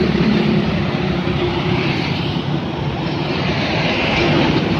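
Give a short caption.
Heavy diesel dump trucks passing close by, their engines running with a low steady note over tyre and road noise, with motorbikes passing as well.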